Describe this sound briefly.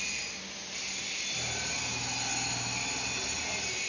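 Sparkonix CNC wire-cut EDM machine running: a steady low hum under a high hiss.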